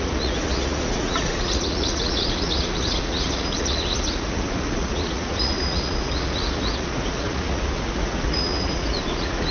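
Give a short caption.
Outdoor nature ambience.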